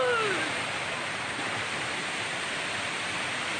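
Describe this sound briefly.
Mountain river rushing over rocks, a steady noisy roar of fast water.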